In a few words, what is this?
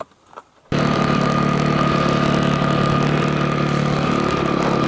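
motorcycle engine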